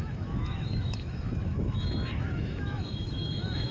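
Referee's whistle at a soccer match: a short blast about a second in, then a long steady blast of nearly two seconds from about halfway through. Wind rumbles on the microphone and spectators' voices carry underneath.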